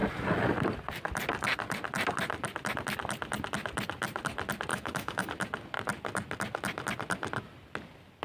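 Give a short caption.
Water poured onto dry soil while fingers scrape the wet dirt from around a stone: a fast run of crackly scratches and splashes.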